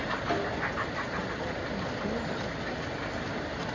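Steam-hauled passenger train pulling away. A rhythmic beat fades out during the first second or so, leaving a steady low rumble as the train draws off.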